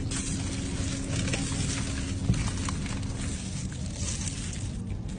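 Clear plastic food gloves and a plastic carrier bag crinkling and rustling as gloved hands spoon coleslaw and handle fried chicken, with one sharper tap about two and a half seconds in. A steady low hum runs underneath.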